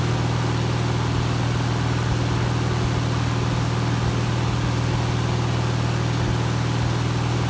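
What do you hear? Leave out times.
UL Power UL520iS fuel-injected aircraft engine running steadily on a ground break-in run, turning a wooden pusher propeller, with a strong low drone and a hiss of prop wash. Engine speed holds steady with no change.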